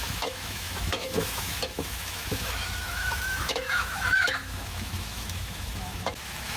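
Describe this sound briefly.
Fresh miki noodles sizzling as they are stir-fried in a large metal wok, a metal spatula scraping and clanking against the pan several times.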